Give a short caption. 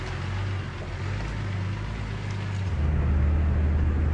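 Shallow river rushing over rocks.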